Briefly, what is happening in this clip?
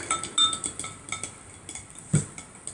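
A plastic spoon stirring a runny PVA glue and contact lens solution mix in a glass jar, with irregular faint taps and clinks against the glass.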